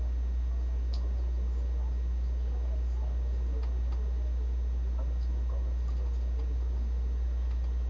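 A loud, steady low hum, with two women's conversation faint beneath it.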